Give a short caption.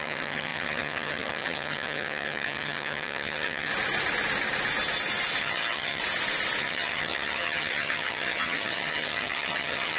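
Sawmill band saw running steadily while its blade rips lengthwise through an acacia log.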